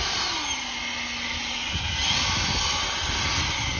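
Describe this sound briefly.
Ego cordless battery leaf blower running, a steady rush of air with a hum from its fan. It surges louder several times.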